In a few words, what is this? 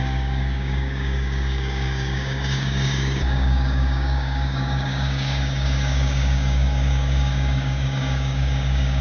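road roller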